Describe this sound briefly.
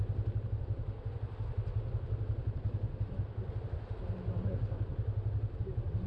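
Motorcycle engine running steadily under way, a low, even engine note with its fast firing pulses, over road and wind noise.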